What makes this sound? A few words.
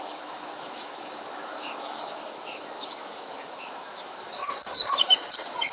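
bird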